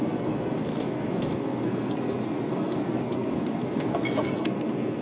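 Steady, low cabin noise of an Airbus A350 in flight, the engines and airflow heard inside the cabin, with a few faint light clicks.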